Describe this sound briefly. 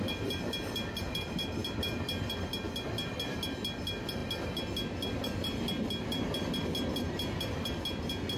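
Freight train of flat wagons with steel-coil cradles rumbling steadily past a level crossing. Over it, the crossing's warning bell rings rapidly and without a break.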